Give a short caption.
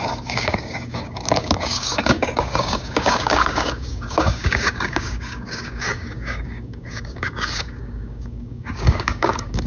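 Hands handling paper and plastic packaging: a card in a plastic sleeve, a white cardboard box opened and its flaps folded, a foil packet. An irregular run of rustles, scrapes and crinkles with scattered sharp clicks.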